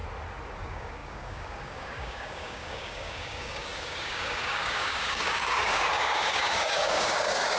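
Gauge one live-steam model tank locomotive running on the garden track. Its steam exhaust and wheel noise grow louder as it approaches, and are loudest near the end as it passes close.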